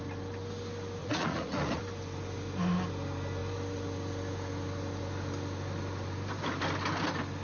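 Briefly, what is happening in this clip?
JCB backhoe loader's diesel engine running steadily, with irregular sharp knocks and clanks as the backhoe arm and bucket dig through soil and rock.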